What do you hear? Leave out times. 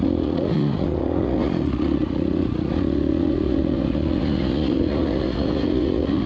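2018 Kawasaki KX450F's single-cylinder four-stroke engine running under load, its pitch rising and falling repeatedly with the throttle.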